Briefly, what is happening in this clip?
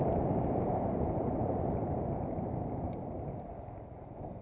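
A road vehicle driving along a street, with a loud, steady rushing noise from its motion.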